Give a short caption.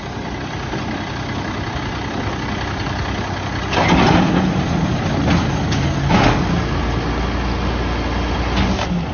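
Volvo WXLL garbage truck's diesel engine running while the side-loader's hydraulic packer cycles through the hopper.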